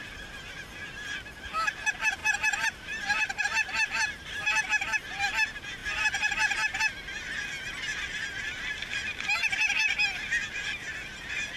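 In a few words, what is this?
goose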